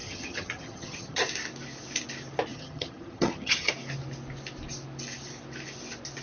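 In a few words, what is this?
trading cards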